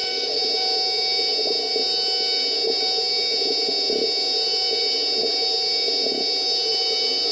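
CNC milling machine cutting titanium with an end mill: a steady multi-toned whine from the spindle and cutter, with irregular light ticks as chips break off.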